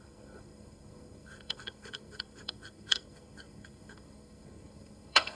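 Tiny metal spoon clinking and scraping against a small glass bowl while mixing sugar and agar powder: a quick series of light, ringing ticks. About four and a half seconds in comes a short, louder clatter of small utensils.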